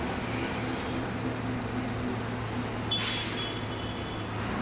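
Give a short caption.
Steady engine hum and road noise heard from inside a moving vehicle.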